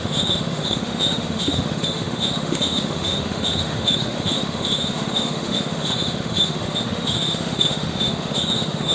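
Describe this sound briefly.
Concrete mixer truck's diesel engine running steadily with a low hum while the drum turns to discharge concrete.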